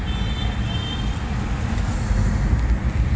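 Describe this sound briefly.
Vehicle and traffic noise heard from inside a car on a main road.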